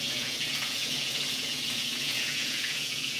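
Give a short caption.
Steady hiss of oil heating in an iron kadhai on the stove while more oil is poured in.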